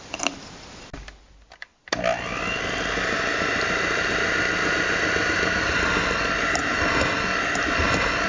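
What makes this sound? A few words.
hand mixer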